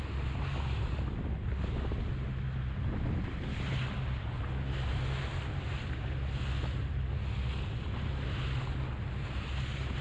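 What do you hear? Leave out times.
A boat running at speed on a Yamaha 70 hp outboard.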